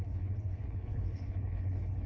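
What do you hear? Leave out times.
Rajdhani Express passenger coach running at high speed, heard from inside the coach: a steady low rumble of wheels on the rails.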